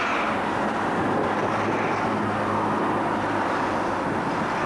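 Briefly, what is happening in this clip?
Diesel single-decker bus running as it pulls past, over general street traffic, with wind rumbling on the camcorder microphone.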